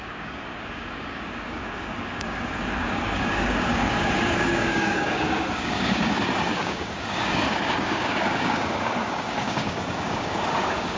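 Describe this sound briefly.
Locomotive-hauled container freight train passing.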